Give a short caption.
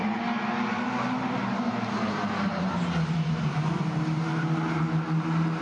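A pack of banger-racing saloon cars running hard together, a loud, steady mix of several engine notes that drift up and down in pitch as the cars race past.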